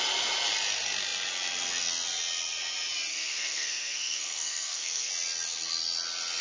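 Angle grinder cutting through a steel hydraulic pipe: a steady, high grinding noise of the disc in the steel that starts abruptly and eases slightly near the end as the cut goes through.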